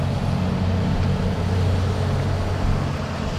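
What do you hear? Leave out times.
A motor vehicle engine running steadily: a low hum with a few held low tones over road noise.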